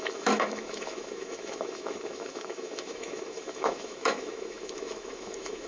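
Chicken in cream sauce simmering in an aluminium pot, a steady soft bubbling, stirred with a wooden spoon. Three sharp knocks against the pot, the loudest about half a second in and two close together about four seconds in.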